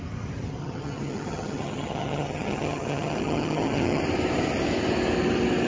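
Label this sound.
tractor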